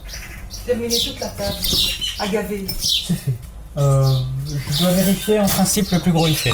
Ottignies-Louvain-la-Neuve, Belgique - Birdsbay, hospital for animals
Birdsbay is a center where is given revalidation to wildlife. It's an hospital for animals. This recording is the moment where is given food to the magpies.